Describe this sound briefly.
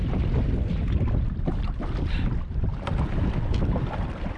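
Wind buffeting the microphone aboard a small fishing boat, a steady low rumble, with water sounds and scattered light knocks.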